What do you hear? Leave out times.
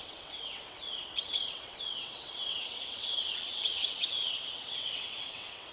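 Small birds chirping: many quick, falling chirps keep on throughout.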